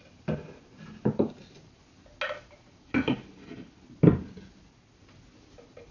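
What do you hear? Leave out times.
Wooden marble-run blocks and grooved slope boards being set down one by one on a tabletop and against each other.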